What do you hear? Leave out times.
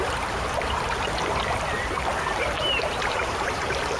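River water flowing steadily over a shallow riffle: a continuous rushing, babbling hiss.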